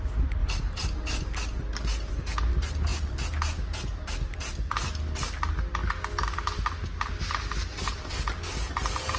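Aerosol cleaner can spraying onto a differential housing in a rapid series of short squirts, with a more continuous hiss in the second half.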